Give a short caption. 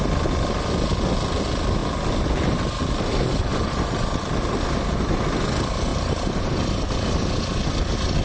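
Weima diesel power weeder's single-cylinder diesel engine running steadily under load while its rear rotary tines till the soil.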